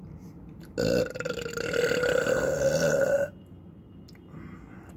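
A man's long, loud belch, starting about a second in and drawn out for about two and a half seconds on a fairly steady pitch, from a stomach full after a big meal.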